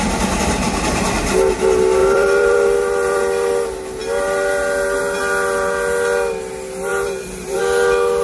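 Steam whistle of Dixiana #1, a Shay geared steam locomotive, blowing the grade-crossing signal: two long blasts, one short, then a fourth long one, several tones sounding together. Under a second in, before the whistle, there is the steady steam hiss of the passing locomotive.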